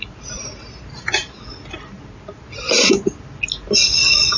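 A woman's single short cough about two and a half seconds in, then a brief high-pitched breathy sound, with a few light clicks around them.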